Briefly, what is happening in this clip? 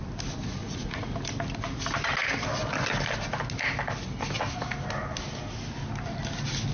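Clicks and knocks of the vacuum's parts being handled, in bursts, over a low hum.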